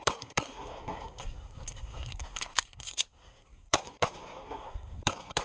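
Semi-automatic pistol fired in a string of shots, mostly in quick pairs about a third of a second apart, with a few fainter shots between them: double-taps on each target during a practical shooting stage.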